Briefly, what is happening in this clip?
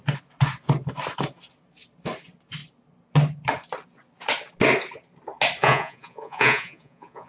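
Irregular taps, clicks and short scrapes from a metal Upper Deck The Cup hockey card tin and its lid being opened and handled, with two brief pauses.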